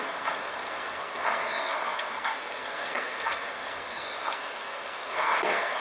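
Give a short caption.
Plastic mash paddle stirring water in a cooler mash tun.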